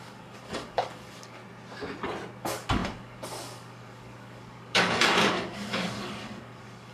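Clunks and clatter of a covered ceramic casserole dish being set onto a metal oven rack and pushed into the oven, with a louder scraping rush about halfway through. A steady low hum runs underneath.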